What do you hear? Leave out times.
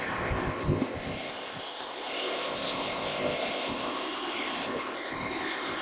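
Aircraft engine running steadily: a constant rush with a steady high whine held throughout, and an uneven low rumble beneath.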